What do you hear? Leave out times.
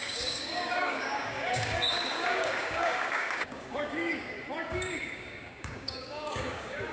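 Basketball dribbling and sneakers squeaking on a hardwood gym floor during play, with players' and spectators' voices echoing in a large hall.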